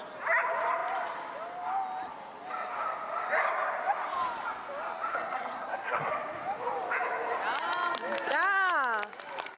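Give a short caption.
Dogs barking and whining again and again, with the murmur of people talking in the background.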